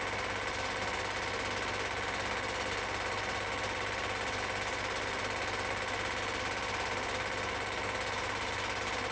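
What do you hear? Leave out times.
Cine film projector running: a steady, rapid mechanical clatter from the film advance and shutter over a constant motor hum, unchanging throughout.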